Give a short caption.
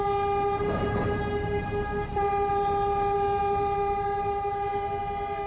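A ship's horn sounding one long steady blast while a container ship rams another ship's container stacks.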